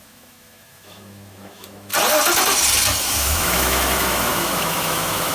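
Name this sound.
car engine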